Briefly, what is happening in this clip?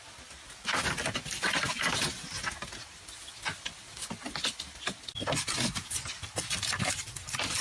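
Split bamboo strips and thin wooden poles rustling, scraping and clattering in irregular bursts as they are handled and worked into a pole frame by hand.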